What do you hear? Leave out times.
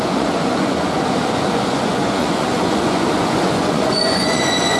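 EH500 electric locomotive hauling a container train rolling slowly past on the station track: a steady rumble that grows louder as the locomotive draws level.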